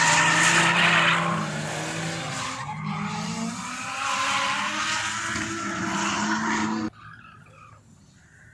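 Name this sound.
drift car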